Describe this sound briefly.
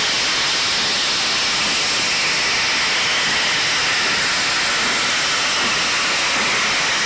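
LMS Princess Coronation Class steam locomotive starting away, with a loud steady hiss of steam from its open cylinder drain cocks.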